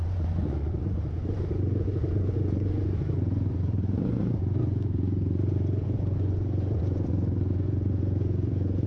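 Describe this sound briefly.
Sport quad's 450 cc single-cylinder four-stroke engine running hard under load, its note rising and falling with the throttle as the ATV rides a rough dirt trail.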